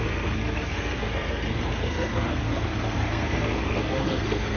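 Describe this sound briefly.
Forklift engine running steadily under load as it moves a heavy machine into a truck bed.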